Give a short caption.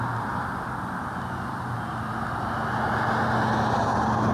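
Passing road traffic.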